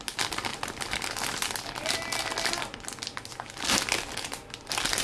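Clear plastic packaging bag crinkling and rustling as a bagged soldering iron is handled and turned in the hands, in uneven bursts.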